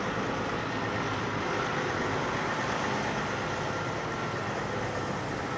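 Semi truck's diesel engine running steadily at low speed as the truck pulls slowly past.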